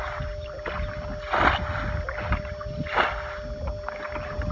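Muddy water splashing as a bucket scoops and throws water out of a shallow pit, one splash about every second and a half.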